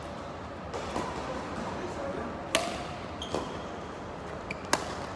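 Badminton rackets striking a shuttlecock during a doubles rally: several sharp hits spaced irregularly, the loudest about two and a half and four and a half seconds in.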